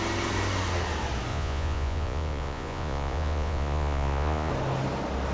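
Subaru Legacy Touring Wagon 2.5i's 2.5-litre flat-four boxer engine idling steadily, a low, even exhaust note at the tailpipe.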